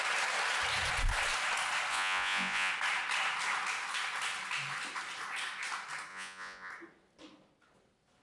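Audience applauding, a dense patter of many hands that tapers off and stops about six and a half seconds in. A single low thump sounds about a second in.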